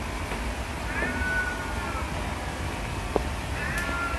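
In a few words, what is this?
animal call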